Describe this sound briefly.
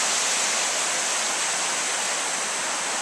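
Creek water rushing in whitewater cascades over sloping bedrock and boulders: a steady, unbroken rush.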